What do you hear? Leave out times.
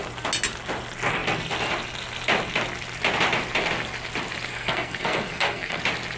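Jackfruit cooking in coconut milk in a pot, the liquid simmering with a steady crackly bubbling and popping, with a few sharp clicks.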